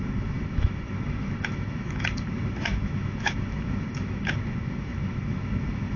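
Husky chewing a dried lamb ear with fur on it, its teeth crunching the cartilage in sharp, irregular cracks about once every half second to a second, over a steady low hum.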